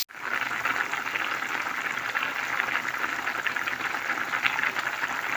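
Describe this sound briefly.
A pot of rice and pumpkin boiling: a steady, fairly faint bubbling made of many small pops.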